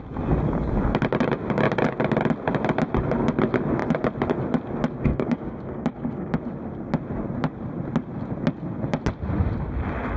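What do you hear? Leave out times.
Large fireworks display: aerial shells and ground effects bursting without pause, many sharp bangs in quick succession over a continuous dense crackle.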